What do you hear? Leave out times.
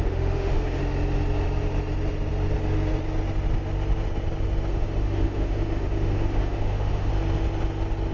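BMW R1200RT's boxer-twin engine running on the move, heard from the bike over a steady low rumble. The engine note holds, shifting in steps.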